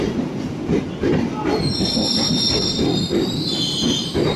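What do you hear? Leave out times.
Freight wagons of a parcel train rolling past, their wheels clattering over the rail joints in a steady run of knocks.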